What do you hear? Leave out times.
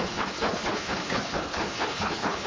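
GWR Castle Class 4-6-0 steam locomotive 4079 Pendennis Castle working toward the listener under power, with regular exhaust chuffs and hissing steam.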